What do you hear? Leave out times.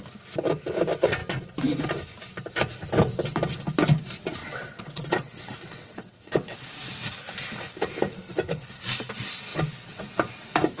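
Metal tubes of a replacement fan-oven heating element being fed through a hole in the oven's steel back panel: irregular clicks, taps and scraping as metal knocks and rubs against metal.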